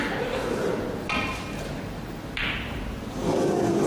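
Two sharp clicks of snooker balls about 1.3 seconds apart: the cue tip striking the cue ball, then the cue ball hitting a red. Near the end, crowd noise in the hall swells.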